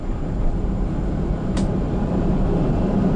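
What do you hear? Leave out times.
City bus engine and road noise heard inside the cab as a steady low rumble while the bus creeps along in traffic.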